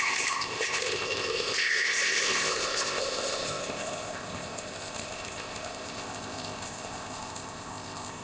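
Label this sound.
liquid pouring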